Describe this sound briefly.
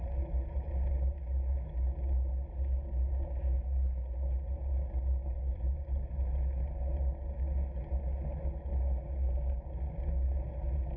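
Wind rushing over a bike-mounted camera's microphone, with fat-bike tyres rolling over packed snow on lake ice: a steady, loud low rumble that flutters constantly.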